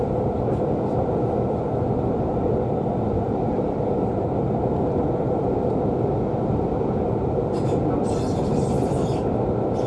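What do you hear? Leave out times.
Steady rumble of a passenger carriage running at speed, heard from inside the coach.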